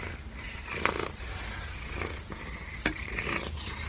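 A cat purring steadily and faintly while being petted, with a few soft rustles of the hand on fur.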